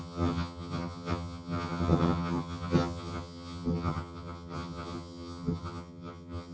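Vinyl record surface noise from a turntable stylus in a Shure cartridge tracking a spinning record: scattered clicks, pops and crackle over a low hum, fading out.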